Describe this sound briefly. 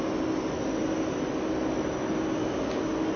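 Gas-fired tunnel kiln's fans and burners running: a steady rushing noise with a constant low hum.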